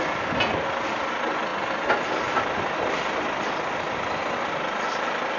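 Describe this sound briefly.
Front-lift garbage truck's diesel engine running as it manoeuvres. Short sharp hisses and clunks, typical of air brakes, break in a few times.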